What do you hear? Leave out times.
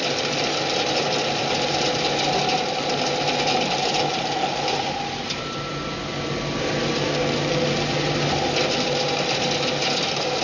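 CNC lathe turning a steel workpiece.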